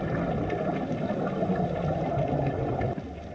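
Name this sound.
underwater ambience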